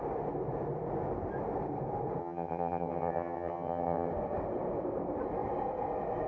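Onboard running sound of a Tokyu 9020-series electric train between stations: a steady rumble of wheels on rail, with a faint whine from the traction motor drive coming in about two seconds in.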